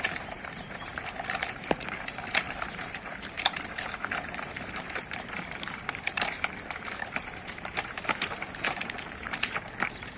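A child's tricycle rolling slowly over rough, cracked asphalt: its plastic wheels and frame give off irregular clicks, knocks and rattles, several a second.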